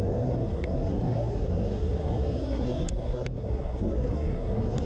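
Wind buffeting the camera microphone: a loud, steady low rumble, with two sharp ticks about three seconds in.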